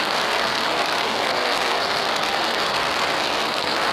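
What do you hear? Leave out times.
Steady rush of air over a camera mounted on an aircraft's wing in flight: a loud, even hiss with no clear engine note standing out.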